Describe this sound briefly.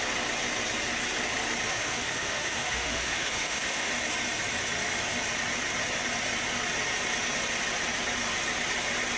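Band sawmill running steadily, an even machine noise that neither rises nor falls.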